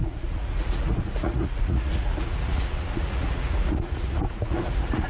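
Rumbling noise on the camera microphone with scattered knocks and bumps, as the camera is moved about.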